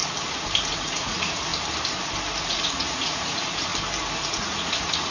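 Pieces of bonito fish frying in hot oil in a pan: a steady sizzle with occasional small crackles.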